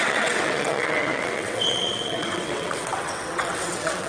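Table tennis ball clicking off paddles and table in an irregular run of sharp ticks during a rally, with clicks from games at other tables. A brief high squeak sounds about two seconds in, over a background murmur of voices.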